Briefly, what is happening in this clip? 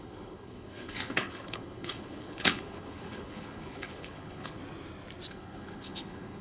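Sharp plastic clicks and taps from handling an N-gauge model train set's plastic case and tray while a car is lifted out.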